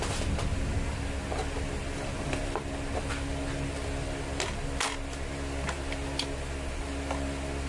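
A few sharp clicks and taps from the visors of an AXK full-face motorcycle helmet being handled and flipped up. The loudest come as a close pair about four and a half seconds in, over a steady low hum.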